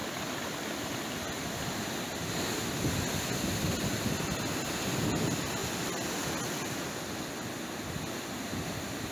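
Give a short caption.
Rough sea surf breaking and washing up a pebble beach: a continuous rush of water that swells and eases with each wave.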